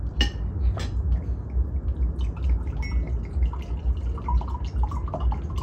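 Tea pouring from a teapot into a mug, a faint trickle, with a couple of light clicks of dishware early on.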